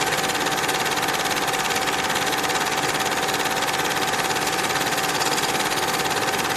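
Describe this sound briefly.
Cine film projector running: a steady mechanical whirring clatter with a constant whine, unchanged throughout.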